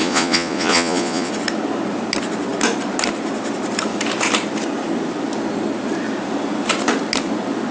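Scattered light clicks and taps of a stylus on a drawing tablet, coming in small clusters a second or two apart, over a faint steady hiss.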